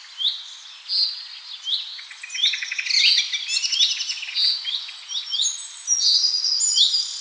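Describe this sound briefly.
Small birds chirping and trilling in a busy, continuous chorus of high, quick notes.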